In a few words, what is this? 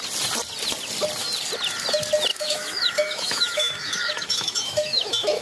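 chicken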